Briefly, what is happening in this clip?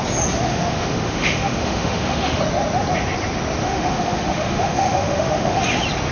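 Birds calling outdoors: a low, wavering call carries on throughout, with scattered short high chirps and a couple of high whistled notes gliding down over it.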